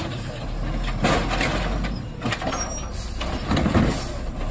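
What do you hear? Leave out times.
Automated side-loader garbage truck working its lift arm: the diesel engine revving up and down to power the hydraulics as the arm grabs a cart, raises it over the hopper and dumps it, with repeated clanks and bangs of the cart and arm.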